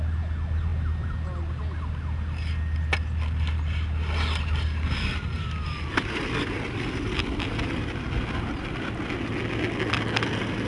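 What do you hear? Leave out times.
RipStik caster board wheels rolling on asphalt, an even rolling noise, with a few sharp clacks of the board against the pavement.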